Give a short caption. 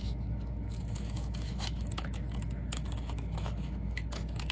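Large scissors snipping paper, cutting out a small printed flower: a run of short, irregular snips.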